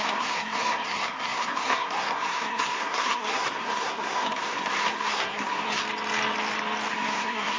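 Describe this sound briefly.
Brackett model HD tape-binding (padding) machine running steadily as it carries pads through and applies pressure-sensitive tape to their spines: a constant mechanical hum with a steady whine and a regular clicking from the feed mechanism.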